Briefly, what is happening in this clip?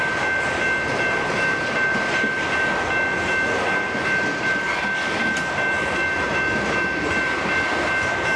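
A BNSF coal train's hopper cars rolling steadily past, wheels running on the rails, with a steady high-pitched ringing tone throughout.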